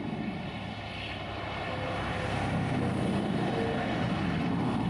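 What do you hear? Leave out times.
Caterpillar crawler bulldozer's diesel engine working under load as it pushes soil, with a steady whine throughout.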